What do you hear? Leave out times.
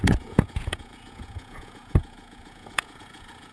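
Off-road enduro motorcycle engine running steadily at low revs.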